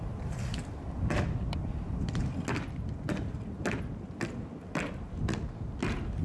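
Soldiers' boots striking stone paving in a slow, even marching step, about two sharp steps a second, starting about a second in, over a low rumble.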